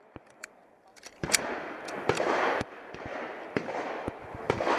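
Irregular strings of handgun shots from other shooters at a USPSA practical shooting match: sharp cracks, several close together in quick bursts, over a steady background noise.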